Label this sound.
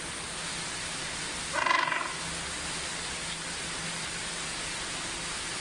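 penguin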